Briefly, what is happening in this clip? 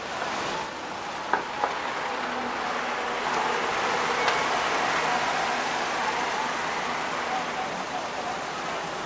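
Busy street ambience: steady road traffic noise with cars passing and voices in the background.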